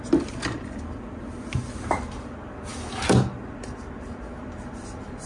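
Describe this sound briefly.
Hands unpacking boxed toys: cardboard and plastic packaging scraping, clicking and tapping, with scissors snipping.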